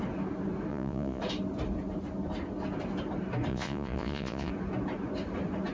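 Scattered light clicks and small knocks from cables and plugs being handled and pulled loose, with one slightly heavier knock about halfway through, over a steady low hum.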